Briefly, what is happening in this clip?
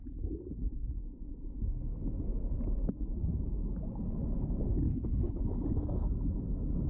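Muffled underwater water noise: low gurgling and rumbling with scattered knocks, as heard through a submerged camera beside a hooked tarpon.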